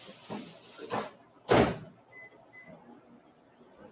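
Rustling and light knocks at a refrigerator, then one loud thud of its door shutting just under two seconds in, followed by two short high beeps.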